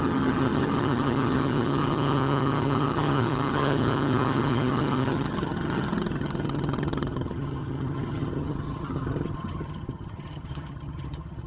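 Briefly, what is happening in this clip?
Sport quad engine running at speed across sand.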